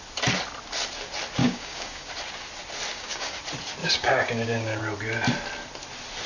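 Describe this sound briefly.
Hands packing and smoothing deck mud (a dry sand-and-cement mortar) under the edge of a linear shower drain: a scattered series of short, faint scrapes and pats.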